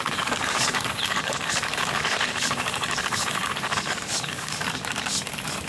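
Thin plastic bag crinkling in a dense run of small crackles as ground çiğ köfte spice is squeezed and shaken out of it onto dry bulgur.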